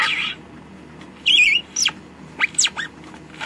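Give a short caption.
See 'n Say toy's small plastic record turned by hand under its needle and diaphragm, playing uneven snatches of the recorded animal sounds and voice.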